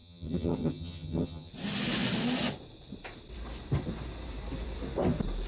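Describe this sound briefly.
Plastic ceiling panels being handled and pushed into place.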